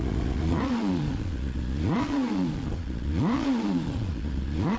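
BMW S1000RR's inline-four engine being blipped while warming up: four quick revs about a second and a half apart, each rising sharply and falling back to idle.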